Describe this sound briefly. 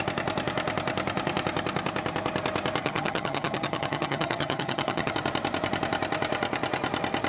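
Antique John Deere two-cylinder tractor engine under load pulling a weight-transfer sled, its exhaust beating in a rapid, even rhythm.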